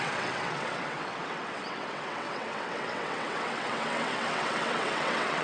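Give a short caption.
Street traffic with cars and motor scooters passing steadily.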